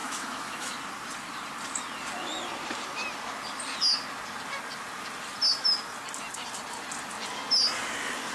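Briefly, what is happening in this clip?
A large flock of wild geese calling together in a steady chatter, with a few louder honks standing out now and then.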